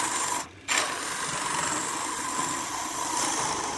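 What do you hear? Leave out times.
A lathe turning tool cutting the inside of a spinning bowl blank of colored pencils set in epoxy: a steady scraping hiss of shavings peeling away, with brief breaks a few times.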